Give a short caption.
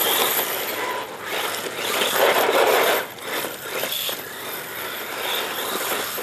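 HobbyKing Rattler 1/8-scale 4WD brushless buggy running on a 2S battery: its tyres and drivetrain rattle and scrape over hard frozen dirt, with a thin high whine.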